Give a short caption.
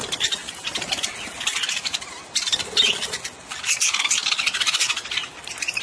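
A flock of budgerigars (parakeets) chattering and squawking.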